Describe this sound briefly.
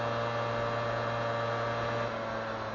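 LRX scooter's 1E41QMB 50cc single-cylinder two-stroke engine running under way.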